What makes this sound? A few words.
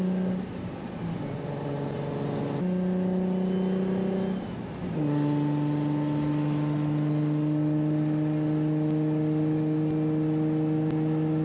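car engine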